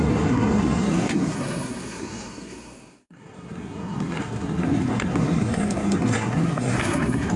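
Inside a small bus while it is moving: engine hum and cabin rumble. The sound fades out about three seconds in and fades back in, now with frequent rattles and knocks as the bus is shaken along.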